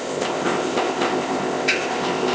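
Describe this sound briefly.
New York City subway 1 train running along the platform track, its steel wheels clattering over the rail joints under a steady motor whine, with a few sharp clacks.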